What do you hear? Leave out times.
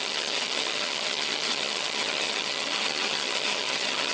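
Torwegge 250/100 chain-feed multi-rip saw running with no board in it: saw blades spinning and the feed chain track moving, a steady, unchanging machine noise with faint steady tones.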